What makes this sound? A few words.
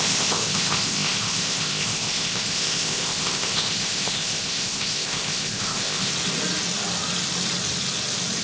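frying fish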